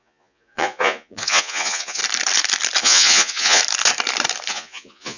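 Foil trading-card pack wrapper being torn open and crinkled by hand: a couple of sharp clicks about a second in, then a few seconds of dense crinkling.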